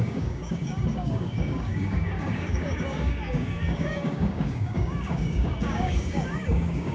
The Yaa, Chippenham Mews, London, UK - Preparing for Mass...
… we are in a court yard at Notting Hill Gate… it’s Carnival Monday…! The place here is home of Yaa Asentewaa Arts Club… I’ve been here for hours… witnessing with growing excitement what I remember from Rio de Janeiro as “concentracao”… the “moment” just before the march… (that “moment” can take hours… and indeed the build-up of “concentracao” takes weeks and months…!)… so here just the last 14 odd minutes…
… it’s a special one though… listen, the order of characters and groups tells a history…”condensed”…
(…I’m linking these recordings to the map… 9 years past… in honour of Carnival and, of Claudia Jones, the “mother of Carnival” …!)